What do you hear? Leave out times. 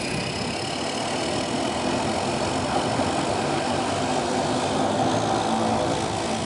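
Cessna Caravan floatplane's turboprop engine starting.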